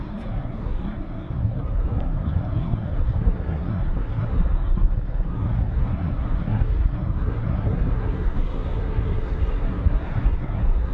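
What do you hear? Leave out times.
Steady rumble of busy city road traffic, cars and trams, with no single vehicle standing out.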